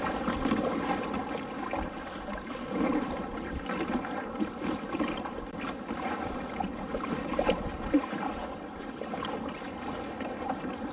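Kayak paddling on open lake water: the paddle dipping and pulling and water splashing and lapping against the kayak hull, in an uneven run of sloshing with a few louder splashes.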